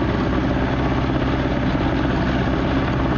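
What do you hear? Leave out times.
Landini Trekker 85 crawler tractor's Perkins diesel engine running steadily under load as it tows a land roller, heard close from the driver's seat. The drone is even and unchanging.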